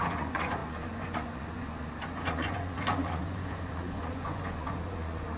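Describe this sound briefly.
Tata Hitachi excavator's diesel engine running at a steady idle.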